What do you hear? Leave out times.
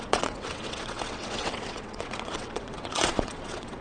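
A plastic bag crinkling and rustling as it is slit with a utility knife and pulled open by hand, with irregular sharp crackles scattered through.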